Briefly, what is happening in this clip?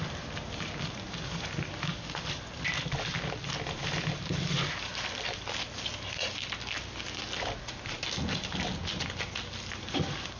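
Gloved hands pressing and folding salted napa cabbage leaves around a wet, chili-seasoned radish filling: irregular soft squelches and crinkles of leaves and glove.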